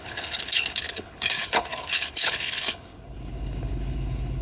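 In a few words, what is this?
tent stakes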